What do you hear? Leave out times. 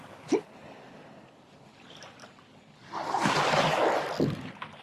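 Small surf waves washing up and sliding back over a sand beach.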